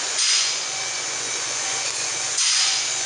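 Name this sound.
knocking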